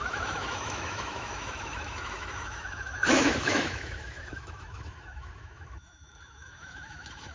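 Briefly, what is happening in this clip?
Axial Wraith RC rock racer's electric motor and geared drivetrain whining, swelling and fading as the throttle is worked, over the noise of its tyres on ice and rocks.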